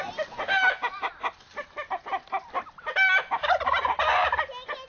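Backyard poultry flock calling, several birds at once in short overlapping calls, growing louder and denser past the middle.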